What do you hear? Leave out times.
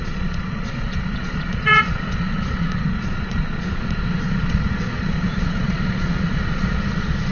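Motorcycle riding at speed, its engine and wind making a steady low rumble on a bike-mounted camera.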